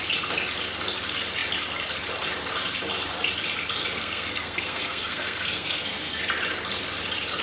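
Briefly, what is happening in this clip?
Lush 'Shoot for the Stars' bath bomb fizzing as it dissolves in bathwater.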